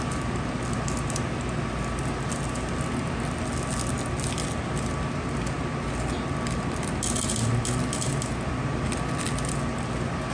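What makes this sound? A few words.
plastic box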